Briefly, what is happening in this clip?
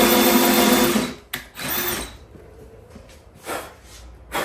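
Cordless drill with a 3/8-inch bit boring out a pilot hole in a wooden chair leg.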